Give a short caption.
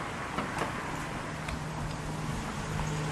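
Street traffic going by.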